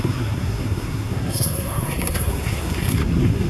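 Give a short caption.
A steady low rumble, like a motor vehicle's engine running nearby.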